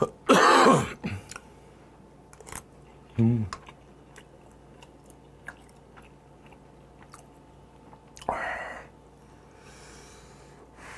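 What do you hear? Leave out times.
Close-miked eating of hot stew.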